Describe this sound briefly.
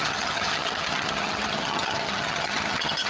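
Steady hiss of falling rain.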